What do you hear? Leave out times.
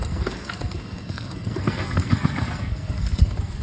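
Irregular footsteps scuffing and knocking on an asphalt-shingle roof, over a low steady rumble.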